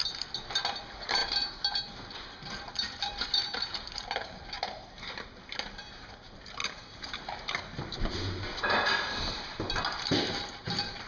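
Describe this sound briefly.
Pointer mix dog eating from a stainless steel bowl: a run of irregular crunches and clinks against the metal.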